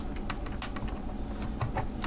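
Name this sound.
chip insertion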